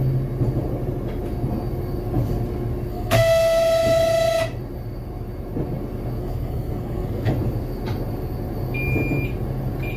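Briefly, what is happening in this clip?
RA2 diesel train running, heard from the driver's cab: a steady diesel drone with rail noise.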